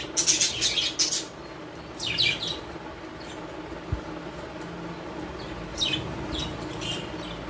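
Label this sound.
parrot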